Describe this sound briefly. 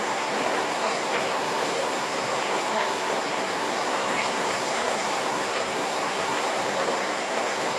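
Steady outdoor forest ambience: an even hiss with a thin, continuous high-pitched insect drone, and a few faint ticks scattered through.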